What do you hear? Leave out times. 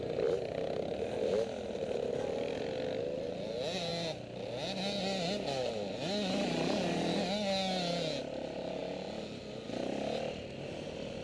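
Dirt bike engine running along a trail, its revs rising and falling with the throttle, heard close up from the rider's helmet camera.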